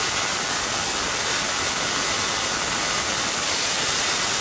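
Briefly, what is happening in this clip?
Large Tesla coil firing, its long spark streamers giving a loud, continuous harsh hiss.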